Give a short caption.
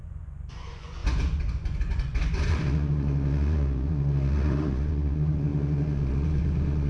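Dodge Dakota R/T's 410 stroker V8 cold-starting.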